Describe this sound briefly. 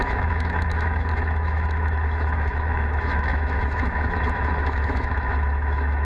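Polaris RZR 4 side-by-side's engine running steadily while driving along a dirt road, with a constant heavy low rumble and no letting up.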